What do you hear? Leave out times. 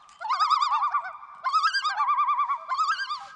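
Birds calling.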